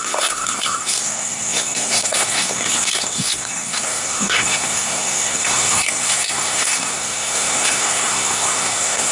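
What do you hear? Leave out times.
Knife scraping scales off a whole fish in short, irregular scraping and clicking strokes, over a steady high drone of insects.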